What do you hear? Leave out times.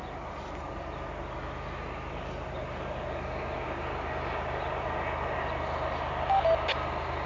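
Diesel locomotives of an approaching CSX freight train running, a steady low engine drone with a rumble that grows gradually louder as the train nears.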